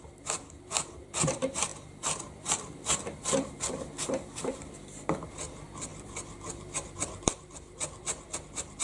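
Kitchen knife chopping ginger on a plastic cutting board: a steady run of quick strokes, a few a second, each a short tap and scrape of the blade on the board.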